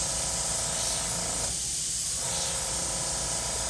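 Gravity-feed airbrush hissing as it sprays paint in short dagger strokes. The hiss is steady, with a brief drop about two seconds in where the air is let off between strokes.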